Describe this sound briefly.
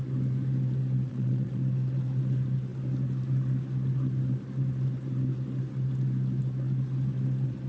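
Inflatable boat's outboard motor running steadily under way, a low even hum over water rushing past the hull.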